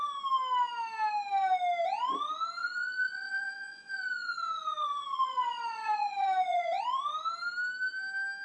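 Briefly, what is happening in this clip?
Emergency-vehicle siren wailing.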